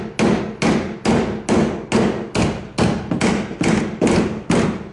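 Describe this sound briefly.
Large hammer beating out the bent steel wheel arch of a Nissan Bluebird.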